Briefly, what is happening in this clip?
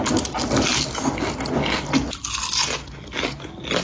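A person chewing a mouthful of food, with irregular crunching clicks.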